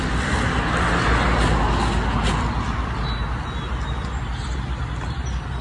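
A vehicle passing by, its tyre and engine noise swelling about a second in and then fading, over a steady low rumble of outdoor background noise.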